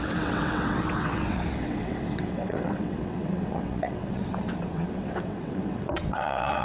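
Cola fizzing softly in a glass, with small ticks as it is drunk. About five and a half seconds in, the glass clacks down on a wooden board, followed by a loud breathy sound.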